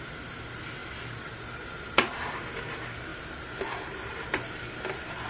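A metal spoon stirring aşure in a large stainless-steel pot, with one sharp clink about two seconds in and a few lighter clinks later, over a steady low hum.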